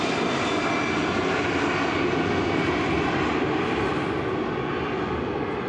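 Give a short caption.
Airbus A340-600's four Rolls-Royce Trent 500 turbofans at take-off power as the airliner climbs out overhead.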